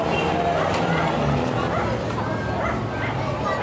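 A crowd of children chattering and calling out over one another, with short high yelping calls among the voices.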